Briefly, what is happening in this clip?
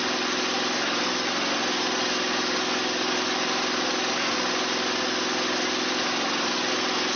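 Homemade firewood processor's hydraulic power unit starts up abruptly and runs steadily at a constant pitch.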